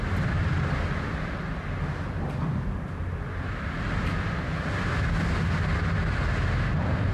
Strong Winds inside house 02
Another clip of strong winds outside while staying indoors. Recorded with my iPhone 11.
desert, interior, blow, sound, gusts, outdoor, cold, wind, house, storm, chilly, blowing, inside, winter, weather, windy, blizzard, strong, whistle, howling, rattle